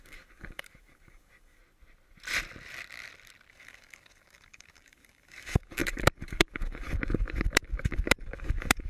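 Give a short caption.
Close rubbing, scraping and knocking on the housing of an action camera fixed to a ball, as a dog mouths it and it tumbles through grass.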